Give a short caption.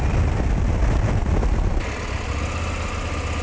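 KTM 790 Adventure's 799cc LC8c parallel-twin engine running on the move.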